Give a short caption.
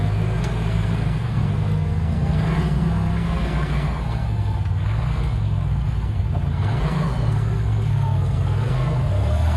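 Polaris RZR Pro XP Turbo side-by-side's turbocharged twin-cylinder engine under load, revving up and easing off again and again with the throttle. Bursts of rushing noise come now and then through the engine sound.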